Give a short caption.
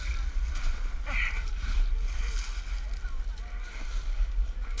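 A person crawling on hands and knees over loose pebbles in a low tunnel: continuous scraping and crunching of stones under hands and knees.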